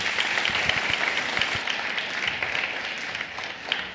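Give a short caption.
Audience applauding.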